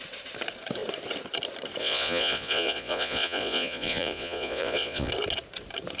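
Metal sling swivel of an airsoft AK-74M rattling about an inch from the gun-camera microphone, a quick irregular clatter of clicks as the rifle is jostled while its carrier moves over snow.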